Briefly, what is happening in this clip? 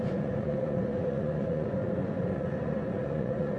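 Large aluminium stockpot of crawfish-boil water at a hard rolling boil with potatoes in it, a loud, steady rumbling churn of bubbling under the cooker's heat.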